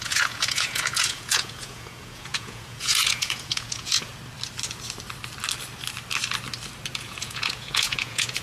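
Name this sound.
plastic packet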